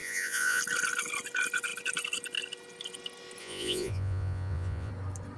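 Liquid poured from a small glass beaker into a larger glass beaker, a splashing trickle into the liquid already there, stopping about three and a half seconds in. After it stops a low steady hum is heard.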